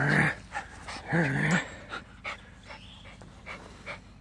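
Schipperke growling twice, briefly, while tugging at a toy, then panting in short quick breaths, which the owner takes for exhaustion.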